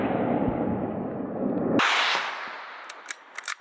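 A hunting rifle shot about two seconds in, its report echoing and fading over the next second and a half. Before it comes a loud, steady rushing noise.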